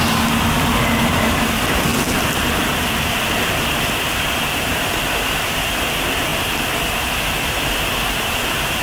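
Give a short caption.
Steady hiss of background noise at an even level throughout.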